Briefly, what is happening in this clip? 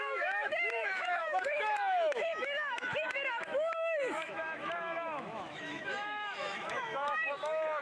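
Spectators and players cheering and shouting for a goal.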